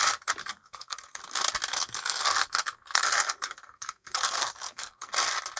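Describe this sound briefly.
A 5x5 Rubik's cube's plastic layers clicking and rattling as they are turned in quick runs of moves, with short pauses between runs, while the last-layer corners are positioned by algorithm.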